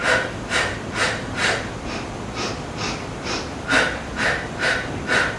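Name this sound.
breathing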